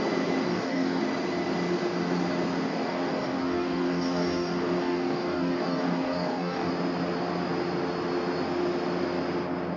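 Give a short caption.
São Paulo Metro Line 1 train running into an underground station platform and braking to a stop.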